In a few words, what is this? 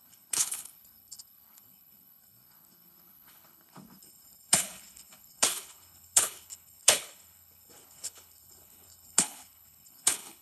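chopping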